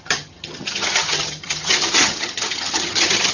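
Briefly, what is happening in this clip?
Plastic anti-static bag crinkling and rustling as a motherboard is pulled out of it and handled, with scattered knocks from the cardboard box.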